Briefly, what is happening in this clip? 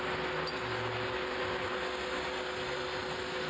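Large metal-spinning lathe turning a big sheet-metal disc while a long hand-levered spinning tool presses it over the form: a loud, steady rushing noise with two steady hums underneath.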